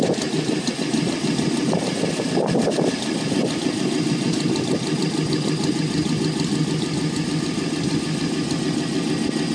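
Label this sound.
car engine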